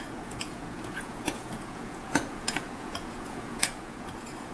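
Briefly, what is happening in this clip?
Steel spoon clinking against a glass bowl as it stirs a milky curd mixture.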